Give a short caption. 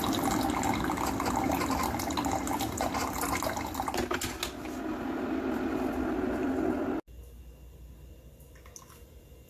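Single-serve coffee brewer dispensing coffee into a mug: a steady pump hum with the stream of coffee running into the cup.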